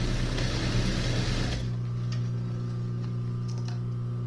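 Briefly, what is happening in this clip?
Sewing machine darning worn jeans.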